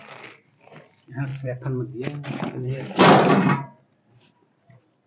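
Indistinct voice speaking low and unclearly, rising to a loud vocal outburst about three seconds in.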